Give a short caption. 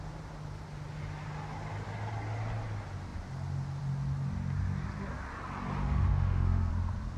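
Street traffic: cars driving past one after another, each swelling and fading.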